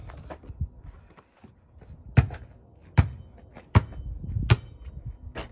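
A basketball being dribbled: five sharp bounces a little under a second apart, starting about two seconds in, after a few softer knocks.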